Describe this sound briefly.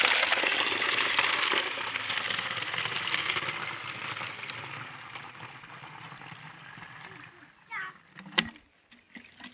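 Water running from a tap into a plastic soda bottle.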